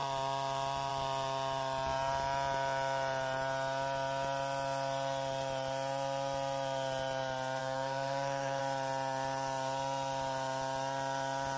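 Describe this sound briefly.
Stihl 070 two-stroke chainsaw ripping lengthwise through a log to cut boards freehand.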